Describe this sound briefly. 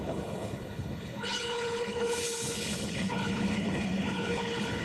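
Two express trains passing each other on adjacent tracks, heard from the open door of a moving coach: a steady rumble of wheels and coaches.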